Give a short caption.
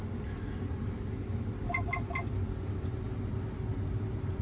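A combine harvester running steadily while cutting grain, heard from inside its cab as an even low hum of engine and threshing machinery.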